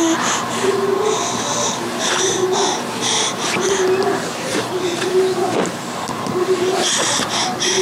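A baby's faint, short, breathy vocal sounds, each a brief hum with an airy hiss, coming about once a second, with a few soft knocks in between.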